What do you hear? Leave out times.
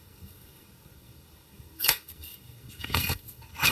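Zippo windproof lighter's hinged metal lid snapping open and shut.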